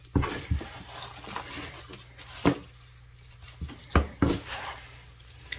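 Gloved hand rummaging through damp worm-bin compost: faint rustling broken by about five short, sharp clicks.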